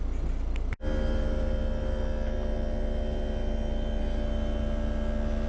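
Coleman HC20 heat pump outdoor unit running in heating mode shortly after start-up: a steady hum from the compressor and fan. The sound drops out for an instant about half a second in, then the hum carries on with several steady tones.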